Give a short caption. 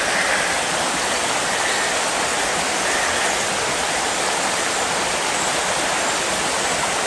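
Shallow, rocky woodland stream running over stones: a steady, even rush of water.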